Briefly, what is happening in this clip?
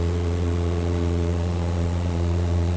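Propeller aircraft engine running steadily in cruise.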